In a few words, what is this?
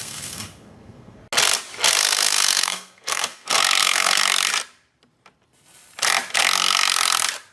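impact wrench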